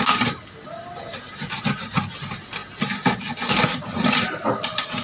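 Old scouring pad scrubbing around the top of a blender's motor base and its drive coupling, in short, irregular rubbing strokes.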